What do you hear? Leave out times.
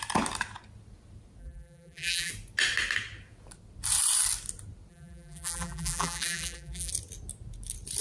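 Slime handled by hand and taken from small plastic pots: scattered sharp clicks.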